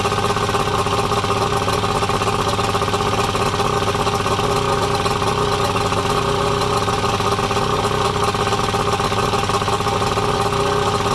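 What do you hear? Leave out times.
Outboard motor running steadily at idle, an even hum that holds one pitch without revving.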